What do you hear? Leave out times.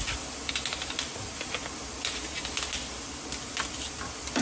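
Long-handled wheel brush scrubbing the wet inner barrel of an alloy wheel.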